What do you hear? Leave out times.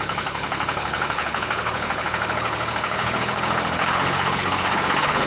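Tractor engine running.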